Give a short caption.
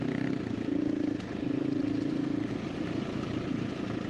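Husqvarna FE350 single-cylinder four-stroke dirt-bike engine running under way.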